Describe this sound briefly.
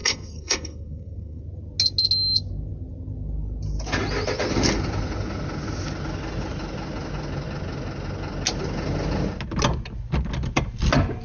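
Sharp clicks and knocks, a brief high beep.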